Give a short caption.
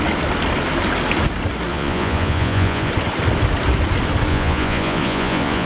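River water running over rocks: a steady, even rushing.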